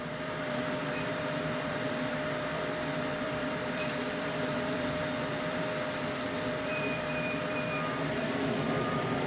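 Thunder Laser CO2 laser cutter running a test cut through 1/8-inch plastic sign sheet with low air assist: a steady machine hum with a thin steady whine that stops about six and a half seconds in, and a brief click about three and a half seconds in.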